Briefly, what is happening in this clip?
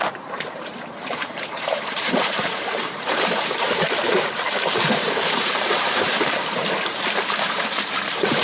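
Rhodesian ridgeback puppy splashing and wading through a shallow creek pool.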